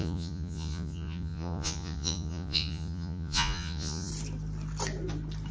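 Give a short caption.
Forks and spoons clicking and scraping against ceramic plates and bowls during a meal, with a few short eating and noodle-slurping noises between the clicks, over a steady low hum.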